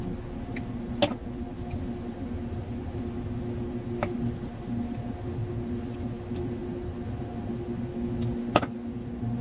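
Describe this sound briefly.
Steady machine hum with a few constant tones throughout, overlaid by small clicks from handling a plastic battery holder and its wires.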